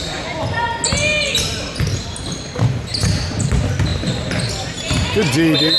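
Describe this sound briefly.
Basketball game in a large, echoing gym hall: a basketball bouncing on the wooden court amid the calls and shouts of players and spectators.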